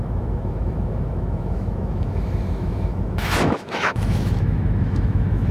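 Steady low rumble of wind buffeting the microphone. About three and a half seconds in comes a short falling swish, and the rumble drops out for about half a second before resuming.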